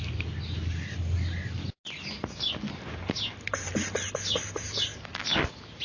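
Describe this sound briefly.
Small birds chirping faintly.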